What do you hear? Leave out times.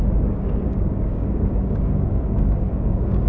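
A steady low hum of background room noise, with a few faint small clicks as fingers pick at food.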